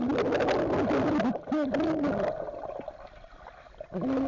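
Pool water heard from underwater just after a jump-in: a rush of bubbles and churning water, with a muffled voice sounding through the water, once early on and again briefly near the end.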